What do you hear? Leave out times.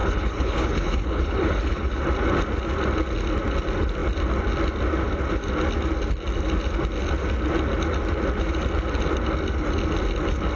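Wind buffeting the microphone of a handlebar-mounted camera on a racing bicycle descending at speed: a loud, steady, deep rumble mixed with road noise.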